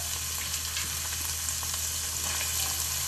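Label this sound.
frying onion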